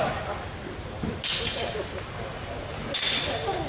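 Steel longswords clashing twice, about a second and a half apart: sharp metallic strikes, the second louder and ringing briefly.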